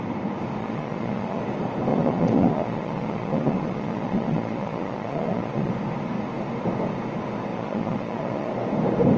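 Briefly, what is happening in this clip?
Interior running sound of an N700-series Shinkansen car.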